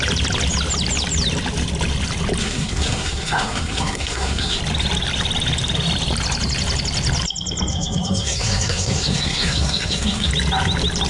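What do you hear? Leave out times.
Canary singing: long runs of fast, evenly repeated high chirps forming rolling trills, over a steady low hum.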